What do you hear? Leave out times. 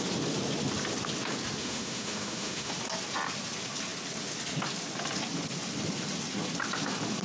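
Heavy rain and hail during a thunderstorm: a steady hiss of rain with scattered sharp ticks of hailstones hitting.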